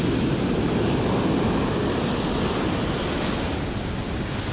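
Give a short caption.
Ocean surf breaking and washing up the beach, mixed with wind buffeting the microphone.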